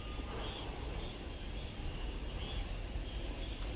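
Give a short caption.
Steady high-pitched chorus of night insects in summer, with faint chirps repeating over it.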